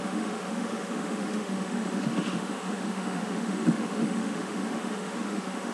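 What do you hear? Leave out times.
Steady background hum and hiss with several constant tones, like a computer fan or electrical hum in a small room.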